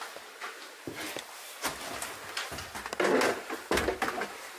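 Footsteps climbing a wooden staircase: a run of irregular thuds and scuffs on the bare treads, thicker in the second half.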